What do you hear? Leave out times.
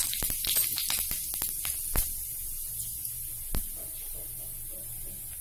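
Cumin seeds sizzling in hot oil in a pan: a steady hiss with sharp crackling pops as the seeds splutter.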